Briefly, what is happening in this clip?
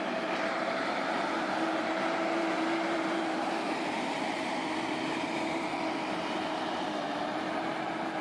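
New Holland T8390 tractor's diesel engine working hard at full throttle, pulling a three-furrow plough through the soil, with a steady whine over the engine noise.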